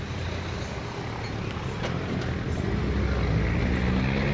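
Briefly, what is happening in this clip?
Motor vehicle engine running in road traffic, heard from inside a car.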